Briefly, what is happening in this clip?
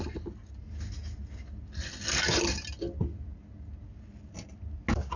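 Hand-disassembly noises from rusted dispenser parts: bursts of scraping and rubbing as corroded metal is pried and worked loose.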